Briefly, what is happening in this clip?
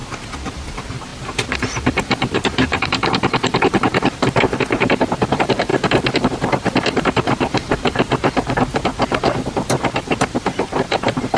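A restored 1938 Shelly 10 DL spiral screw jack cranked by its side handle, its geared mechanism clicking rapidly and evenly as the screw rises.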